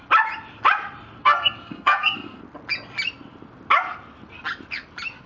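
A small dog barking in a rapid series of sharp barks, about two a second, fainter in the last two seconds.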